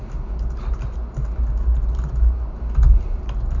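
Typing on a computer keyboard: an irregular run of light key clicks, over a steady low hum.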